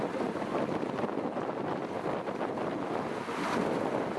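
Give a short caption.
Heavy thunderstorm downpour with wind.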